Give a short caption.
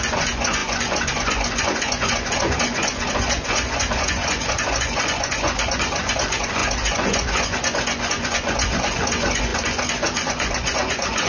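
A clock ticking fast and evenly.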